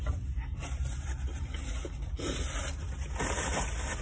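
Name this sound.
paper bag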